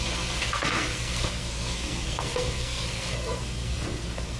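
Grated carrot and chopped onion sizzling in olive oil in a pan as a spoon stirs them, with a few scrapes and clinks against the pan, the loudest about a second in.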